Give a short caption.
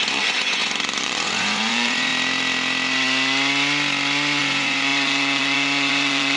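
A 120 cc Stihl chainsaw with a 36-inch bar and ripping chain runs at high revs, ripping lengthwise through a large white oak log.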